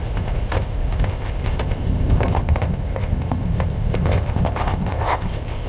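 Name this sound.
thunderstorm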